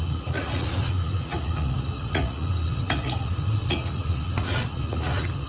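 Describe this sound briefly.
A knife tapping and scraping chopped onion off a plastic cutting board into a pot: a few scattered sharp ticks over a steady low hum.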